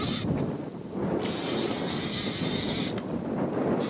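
Wind rushing over the microphone: a steady noise with a high hiss that drops out briefly twice.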